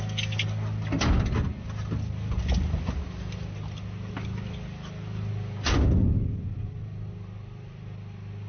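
Slant-six engine of a 1968 Dodge D100 idling steadily, heard from inside the cab. The driver's door clunks open about half a second in and is slammed shut about five and a half seconds in, the loudest sound; the engine hum drops away near the end.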